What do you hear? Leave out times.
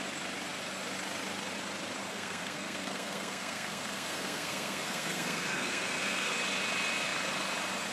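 Maryland State Police medevac helicopter running: a steady rush of rotor and engine noise with a faint high whine.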